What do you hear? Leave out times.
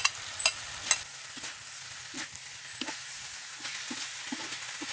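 Eel pieces sizzling in a metal wok while shredded ginger is scraped off a plate into it with a metal spatula, with a few sharp clicks.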